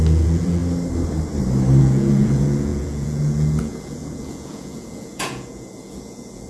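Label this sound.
vehicle engine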